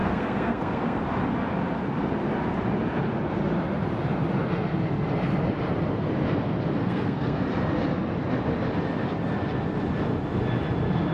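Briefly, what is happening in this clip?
Steady roar of airliner jet engines at the airport, with a faint turbine whine on top.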